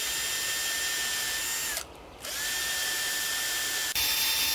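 Cordless drill-driver boring a hole into a birch trunk to tap it for sap. The motor whines steadily, stops briefly about two seconds in, starts again, and near the end drops in pitch and gets louder.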